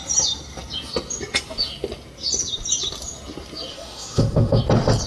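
Small birds chirping over a steady outdoor background, then a quick run of knocks on a glazed wooden door near the end.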